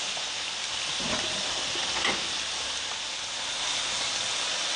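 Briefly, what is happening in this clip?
Chicken sizzling as it fries in a stainless steel skillet, a steady hiss broken by two sharp knocks.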